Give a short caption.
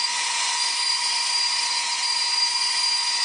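CNC router spindle running steadily as it cuts curved framing ribs out of a sheet of baltic birch plywood: a constant high whine over hissing cutting noise.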